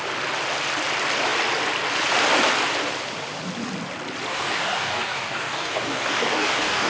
Soundscapes > Nature
Sea Sennheiser MKE 600
Shotgun recording with Sennheiser MKE 600 recorded with Zoom H-6.
CALM, OUTDOOR, SEA, AMBIENCE